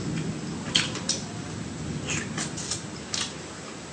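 Eating sounds: short wet clicks and crackles, about seven scattered through a few seconds, as seafood-boil crab and shrimp are pulled apart by hand and chewed.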